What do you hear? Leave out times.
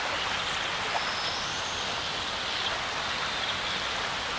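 Small waves lapping softly at the reedy lakeshore, a steady gentle water sound, with small birds chirping faintly in the background.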